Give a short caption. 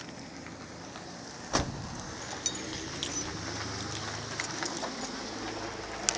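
A bunch of keys jangling in a hand, with scattered clicks and a dense run of metal jingling later on as a key is worked into a doorknob lock.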